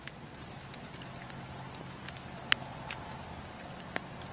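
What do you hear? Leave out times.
Wood campfire crackling: irregular sharp pops and snaps from the burning logs.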